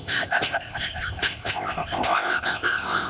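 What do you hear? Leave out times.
A dog vocalizing in high, wavering whines and yelps, with a few sharp clicks among them.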